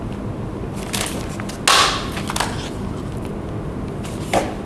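A handheld single-hole punch snaps through a folded handmade-paper cover and the book's sheets. There is one sharp crunch about two seconds in, then a lighter click, and a softer sound near the end.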